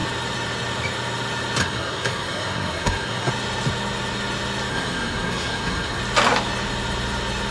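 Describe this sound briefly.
Steady electrical machine hum with several tones held in it, broken by a few small clicks and taps.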